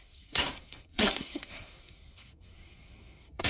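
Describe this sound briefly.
About eleven hammer blows, spaced irregularly, knocking an old window screen out of its frame in a basement window opening; each blow is a sharp crack with a short rattle.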